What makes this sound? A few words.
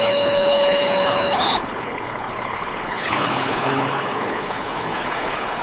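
vehicle horn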